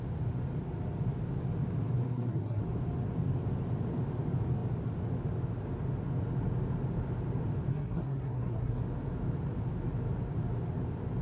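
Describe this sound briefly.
Car wash air-dryer blowers, heard from inside the car's cabin.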